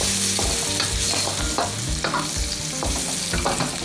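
Garlic and chili sizzling in hot oil in a steel wok, with a wooden spatula scraping and knocking against the wok at irregular moments as they are stir-fried.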